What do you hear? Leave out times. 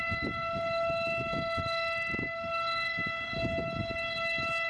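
Federal Electric Type B rotating outdoor warning siren sounding a full-alert signal: one loud, steady tone held at a constant pitch.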